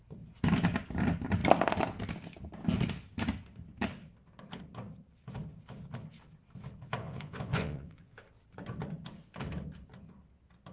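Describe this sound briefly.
Screwdriver clicking and scraping on the terminal-block screws of a freestanding electric cooker, with gloved hands knocking and rubbing against the cooker's metal back, in irregular bursts and one sharp knock.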